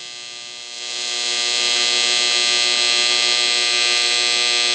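AC TIG welding arc on 5052 aluminum at about 85 amps, giving a steady electrical buzz. The buzz swells louder about a second in, then holds steady.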